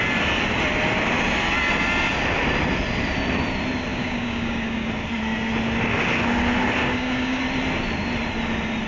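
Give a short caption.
Motorcycle engine revving up and running at speed on the street, its pitch slowly rising and falling as the throttle changes.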